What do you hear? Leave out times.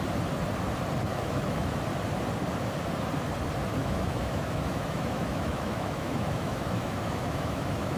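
Swollen, muddy river in flood churning over rocks: a steady rush of turbulent water.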